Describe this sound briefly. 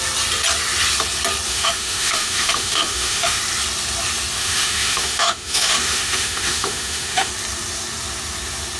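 Minced meat sizzling in a stainless steel wok while a spatula stirs and turns it, scraping and clacking against the pan. The clacks come in clusters.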